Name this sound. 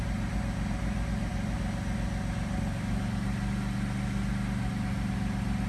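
car engine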